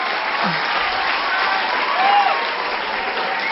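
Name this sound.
audience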